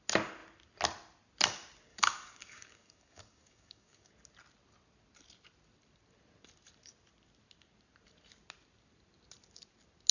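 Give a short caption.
Green glittery slime being squeezed, stretched and pressed by hand with crushed eyeshadow worked into it, giving irregular sticky pops and crackles with short quiet gaps between them.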